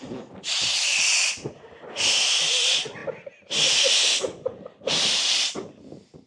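A person blowing hard into a balloon four times, each a long hissing puff of breath with short pauses between, and a few faint short squeaks between the later blows.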